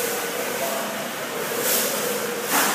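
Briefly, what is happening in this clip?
Steady background noise of a large, nearly empty indoor mall.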